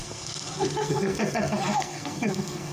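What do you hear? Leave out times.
Chopped garlic and onion sizzling in hot oil in a nonstick frying pan, stirred with a plastic spatula that scrapes and taps against the pan now and then.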